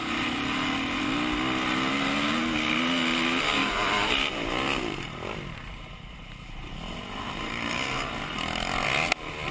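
Dirt bike engine revving hard as it accelerates up the track. About three and a half seconds in, the steady pitch breaks and wavers as a gear is missed, then the engine settles back to pulling. A single sharp knock comes near the end.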